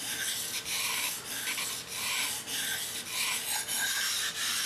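High-carbon steel knife blade stroked back and forth on a wet Japanese whetstone, a rhythmic scraping of about two strokes a second, as a secondary bevel is honed onto the edge.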